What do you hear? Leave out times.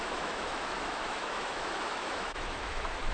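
Shallow river running over a stony bed, a steady rushing hiss of water.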